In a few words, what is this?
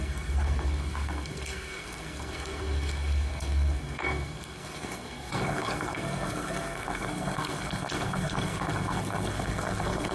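pot stirring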